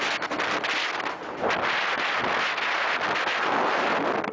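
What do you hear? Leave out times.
Wind buffeting the microphone of an onboard camera on a steel roller coaster as the train crests the lift hill and plunges down the first drop: a loud, constant rush broken by rapid thumps.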